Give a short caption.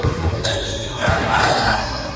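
A basketball bouncing on a hardwood gym floor during a pickup game, with players' indistinct shouts and chatter, echoing in a large gym.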